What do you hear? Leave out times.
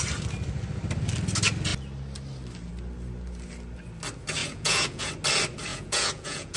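Hand ice shaver scraped back and forth over a block of ice.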